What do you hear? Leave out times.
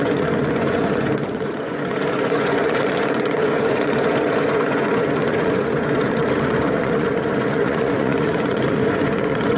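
A river trawler's engine running steadily under way, a loud, even drone with a strong hum, over the rush of water along the hull.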